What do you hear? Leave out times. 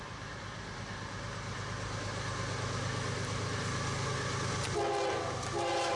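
CSX GE ES44AC-H diesel locomotive approaching at the head of an empty coal train, its engine drone growing steadily louder.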